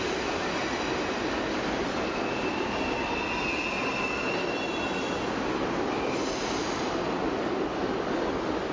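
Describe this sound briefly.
New York City subway train running through the station: a steady rumble of steel wheels on the rails, with short high-pitched wheel squeals coming and going.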